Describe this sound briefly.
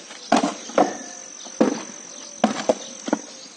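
Hammer blows on a stone-block wall being knocked down.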